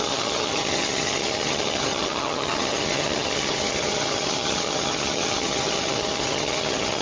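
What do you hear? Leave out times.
Kärcher K5 Premium Home electric pressure washer running steadily, its motor and pump holding several steady tones under the hiss of the high-pressure water jet spraying the metal railing.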